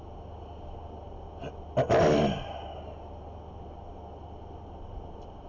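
A man coughs once, loudly and briefly, about two seconds in, over a steady low hum.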